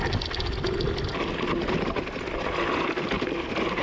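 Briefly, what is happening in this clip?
Gravel bike descending a loose gravel road: tyres crunching and rattling over the stones, with wind gusting on the camera microphone at times.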